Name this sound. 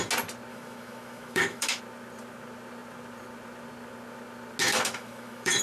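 watch battery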